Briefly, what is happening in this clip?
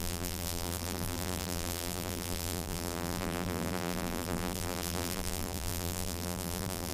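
Multirotor drone's motors and propellers whirring, loud and steady as picked up by the camera mounted on the drone, mixed with wind rushing over its microphone.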